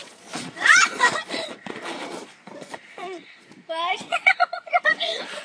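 Children laughing and squealing, with a high rising squeal about half a second in and a run of laughter in the second half, over footsteps on grass and dry leaves.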